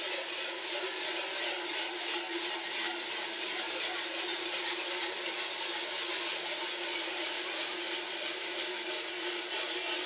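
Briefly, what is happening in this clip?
Many cowbells (chocas) worn at the waists of cigarrón carnival costumes, clanging together in a dense, continuous jangle as a troupe of cigarróns runs past.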